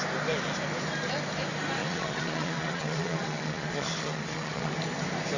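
Audience noise in a large hall: many voices murmuring and calling out at once, over a steady low hum.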